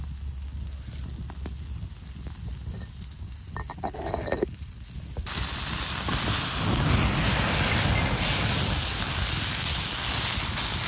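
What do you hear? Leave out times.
Wood fire crackling quietly under a clay pot of beans being stirred with a wooden spoon.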